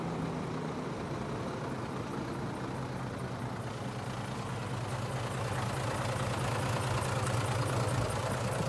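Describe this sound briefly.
Mitsubishi Fuso Mignon dump truck's 6D16 straight-six diesel idling steadily.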